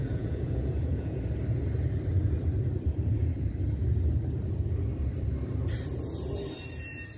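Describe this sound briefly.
Norfolk Southern double-stack intermodal freight cars rolling past close by: a steady rumble of wheels on the rails.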